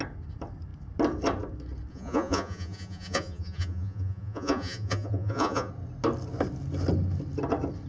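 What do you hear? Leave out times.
Steel wrenches clinking and scraping on the fuel-line fitting of a fuel pump hanger as it is tightened, with many irregular metallic ticks. A low rumble comes and goes.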